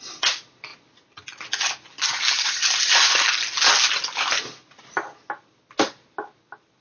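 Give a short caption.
Baseball cards being flipped through by hand.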